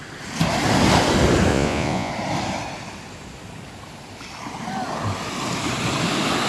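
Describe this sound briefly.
Sea waves washing up on the beach.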